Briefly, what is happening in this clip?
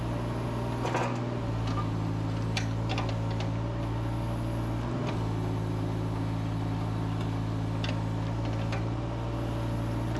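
Mini excavator's diesel engine running, its note shifting as the hydraulics take load.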